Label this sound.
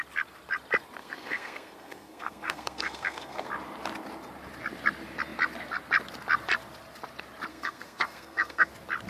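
duck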